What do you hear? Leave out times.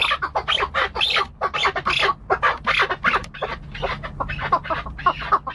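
Chukar partridge calling.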